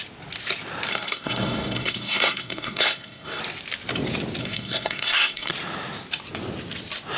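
A card blister pack being torn open by hand: the cardboard backing and plastic cover rip and crinkle in irregular bursts, with the sharpest tear about four and a half seconds in.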